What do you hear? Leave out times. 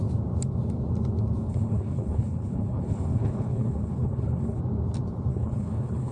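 Steady low road and engine rumble of a moving car, heard from inside the cabin.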